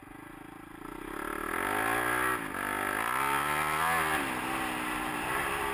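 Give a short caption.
Honda CRF450X single-cylinder four-stroke dirt bike engine under way, revving up and down with the throttle.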